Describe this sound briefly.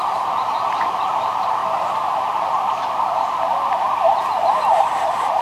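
Emergency-vehicle siren.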